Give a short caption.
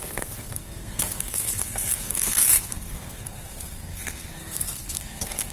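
Irregular rustling and crinkling.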